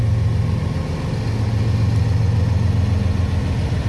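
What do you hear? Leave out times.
BNSF diesel-electric freight locomotives passing at close range, their engines a loud steady low drone, with occasional clicks from the wheels on the rails.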